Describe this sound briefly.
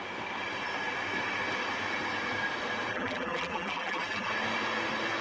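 East Coast InterCity 225 train of Mark 4 coaches running past on the adjacent track: a steady rolling noise of wheels on rail with a few steady tones over it, growing gradually louder.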